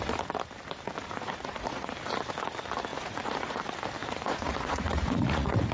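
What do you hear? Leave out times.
Steady rain, a dense stream of individual drops striking a surface.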